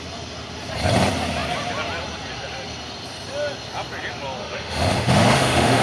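Rat rod engine revving hard twice, once about a second in and again louder near the end, as it shoots flames from its exhaust. Onlookers' voices can be heard over it.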